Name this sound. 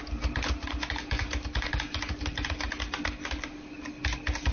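clicking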